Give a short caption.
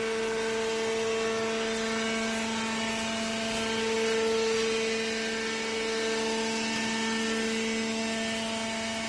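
Automatic waste-paper baler's hydraulic power unit, with its electric motor and pump running with a steady hum and whine.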